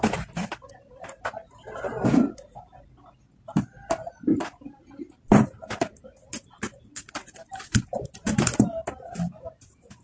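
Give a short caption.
Faux pearl beads clicking and knocking against one another as the beaded bag is handled and its fishing line is threaded and tied. The clicks come scattered and uneven.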